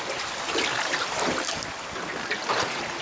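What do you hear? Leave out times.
Water lapping and slapping against a boat's hull, with wind noise and a few brief splashes.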